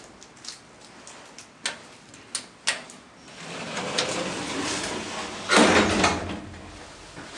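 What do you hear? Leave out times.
OTIS F2000 elevator's sliding car doors running.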